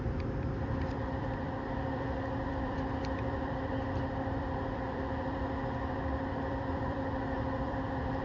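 Steady machine hum with an even hiss from launch-pad equipment, unchanging throughout, with a few faint ticks.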